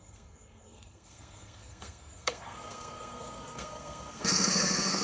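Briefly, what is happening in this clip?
Wood lathe running with a spalted oak blank spinning, at low level.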